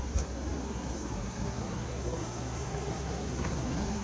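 Steady low mechanical hum with a few faint clicks.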